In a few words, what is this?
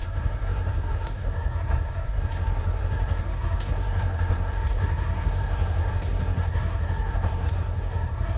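diesel locomotive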